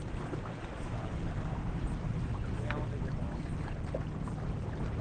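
Wind rumbling on the microphone over the wash of sea water against the jetty rocks, steady throughout.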